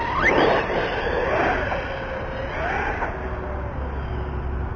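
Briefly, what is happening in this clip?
Brushless motor and drivetrain of an RC truggy (Hobbywing Max6, 1650KV, on 6S) whining.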